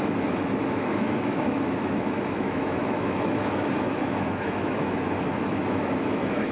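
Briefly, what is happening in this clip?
Berlin U-Bahn class H train running through the tunnel, heard from inside the car beside the doors: a steady rumble of wheels on track.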